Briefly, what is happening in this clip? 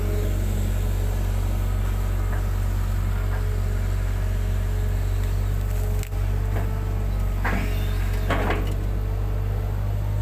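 Hitachi hydraulic excavator's diesel engine running steadily while it digs, with a few knocks and clanks from the boom and bucket working the ditch soil.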